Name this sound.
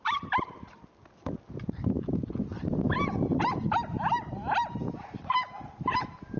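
dog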